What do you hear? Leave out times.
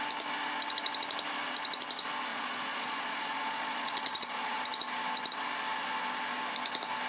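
Wooden mallet striking a wood chisel, chopping out a notch in a solid timber block.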